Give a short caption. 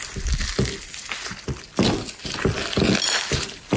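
Hands squeezing and folding glossy slime loaded with glitter, sequins and other add-ins: wet clicks, squelches and crinkly crunches.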